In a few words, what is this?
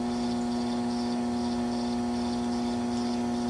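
electrical hum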